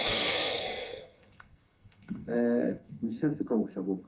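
A breathy rush of noise for about a second, then a few light clicks, then a man's voice making short wordless sounds.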